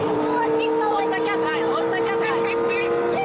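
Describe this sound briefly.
Audi car's engine holding a steady drone at high highway speed, over 200 km/h, heard from inside the cabin with tyre and wind noise beneath.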